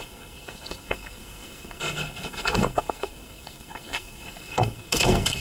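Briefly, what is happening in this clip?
A chicken clucking and squawking now and then in short calls.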